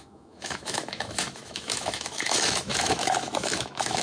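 Plastic packaging crinkling and rustling as the contents of a resin kit are handled and unpacked. It starts after a moment's quiet about a second in and goes on as a dense run of irregular crackles.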